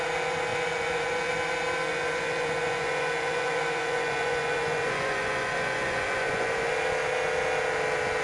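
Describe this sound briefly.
iFlight Chimera 7 Pro FPV drone's motors and propellers whining steadily in cruising flight, heard from a camera on the drone.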